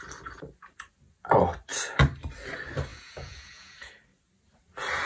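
A man breathing out and gasping over a mug of hot coffee, with breathy exhalations throughout and a louder one near the end. A single sharp knock comes a little over two seconds in.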